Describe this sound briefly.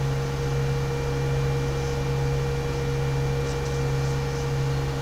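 Steady low electrical hum with faint background hiss, no speech.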